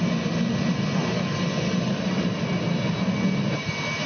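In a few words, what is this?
jet engine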